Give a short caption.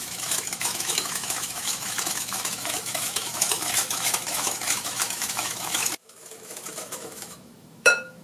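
Wire whisk beating egg yolks and sugar in a glass bowl: quick, continuous strokes of metal wires against glass and through the wet mixture, beginning with a few sharp clinks.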